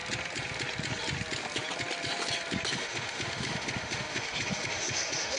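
Small engine running steadily with a fast, even chugging beat and a steady hum. Five quick high chirps come near the end.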